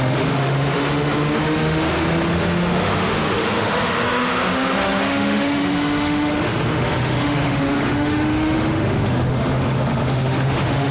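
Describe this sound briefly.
Several sports motorcycle engines revving as a group of bikes rides through a bend. Their overlapping pitches fall and rise again and again as they shift gears and accelerate away, and the sound is loud throughout.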